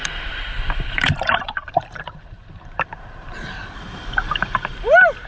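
Seawater sloshing and gurgling around a camera held at the surface in small surf, with scattered clicks and splashes against the housing. Near the end a brief pitched call, rising then falling, stands out above the water.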